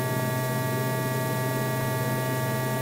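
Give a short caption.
Steady low electrical hum with a few faint, steady higher-pitched tones over it, unchanging throughout.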